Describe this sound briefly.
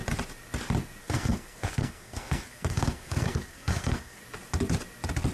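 Fingertips tapping quickly and unevenly on the lid of an Adidas cardboard shoebox, a dense run of dull knocks.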